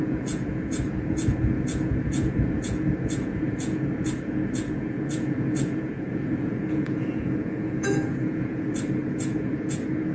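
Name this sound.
gaming machine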